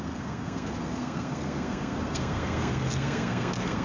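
Road traffic noise with a car passing, swelling to its loudest about three seconds in.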